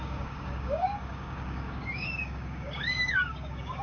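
Tour boat's engine running steadily with a low, even drone. A few brief voices call out over it.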